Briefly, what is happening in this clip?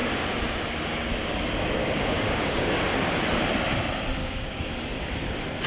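Small ocean waves breaking and washing up a sandy beach, with wind buffeting the microphone.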